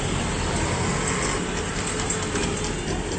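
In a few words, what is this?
traffic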